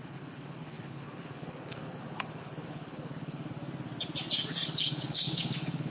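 A quick run of about a dozen short, high-pitched chirping calls about four seconds in, over a steady low hum.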